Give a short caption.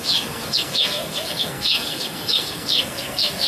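Small birds chirping rapidly and almost without pause, with baladi village chickens clucking softly a few times underneath.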